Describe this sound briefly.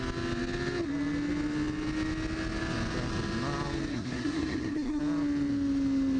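BMW S1000RR inline-four sportbike engine running at steady cruising revs, its pitch drifting slowly up and down, with wind noise on the bike-mounted microphone.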